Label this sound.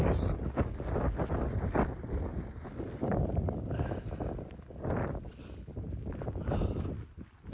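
wind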